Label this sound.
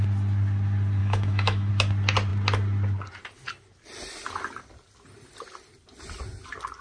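water splashing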